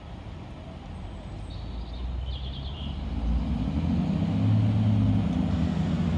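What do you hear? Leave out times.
Chiltern Railways diesel multiple unit approaching.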